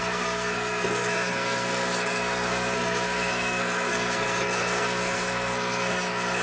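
Electric vacuum pump of a Hantop goat milking machine running steadily with an even motor hum while it draws milk from a dairy goat's teats through the lines.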